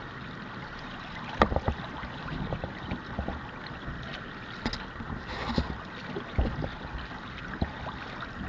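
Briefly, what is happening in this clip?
Water lapping and sloshing against a sailing kayak's hull, with wind on the microphone and scattered sharp knocks.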